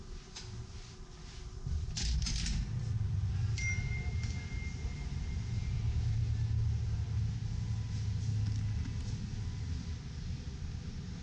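Low, steady rumbling handling and wind noise on a handheld action camera being carried along at walking pace, with a few sharp knocks about two seconds in and a brief thin beep-like tone a little later.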